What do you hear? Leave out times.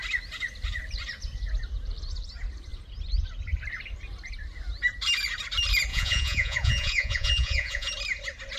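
Several grey francolins calling over one another in rapid, repeated, squawking bursts, taken for territorial calling between rival coveys.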